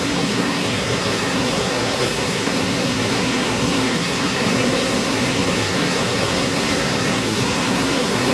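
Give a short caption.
A CNC oscillating-knife cutting machine running while it cuts insulation board.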